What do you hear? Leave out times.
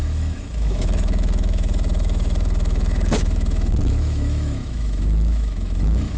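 Polaris RZR side-by-side's engine running and revving up and down under load while rock crawling, heard from inside the open cab. A deep rumble runs throughout, with a few sharp knocks and rattles from the machine working over the rocks.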